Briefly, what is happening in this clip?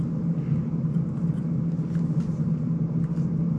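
Steady low hum.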